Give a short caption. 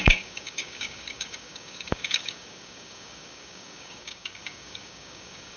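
Metal parts of an old Stube scale being handled and taken apart, giving scattered small clicks and clinks.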